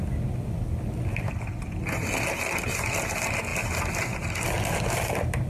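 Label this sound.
packaging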